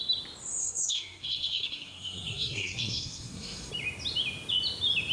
Forêt Domaniale de Carnelle, France - un chien se baigne dans le lac, les oiseaux entendus dans la forêt
Zoom H4n + rode NTG-2